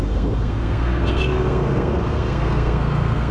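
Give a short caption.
Motorcycle engine running steadily while riding through city traffic.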